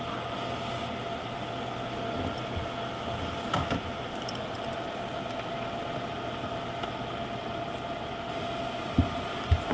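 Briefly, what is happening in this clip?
Steady room noise: an even hiss with a faint high hum.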